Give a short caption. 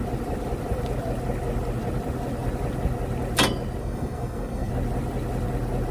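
Fishing boat's engine running steadily with a low, even hum.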